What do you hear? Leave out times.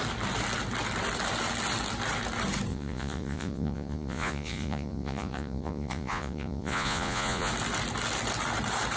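Crinkling of a thin plastic graham-cracker sleeve being opened and handled.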